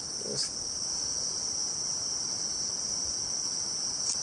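Steady, high-pitched drone of a chorus of insects such as crickets or cicadas, unbroken throughout, with a couple of faint clicks.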